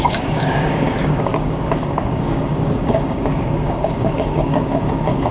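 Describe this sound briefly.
Water sloshing and dribbling as a plastic gold pan is swirled and tipped in a tub of muddy water, washing paydirt down toward its black-sand concentrate. Small drips and splashes throughout.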